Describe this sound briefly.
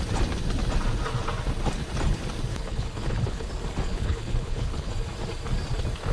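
Wind buffeting a bike-mounted camera microphone, with tandem bicycle tyres rumbling over a dirt and gravel trail. A dense, steady low rumble with scattered small clicks and rattles.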